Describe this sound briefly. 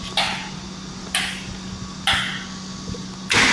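Vacuum forming machine giving a series of short sharp clicks and brief hissing puffs, about six in all and unevenly spaced.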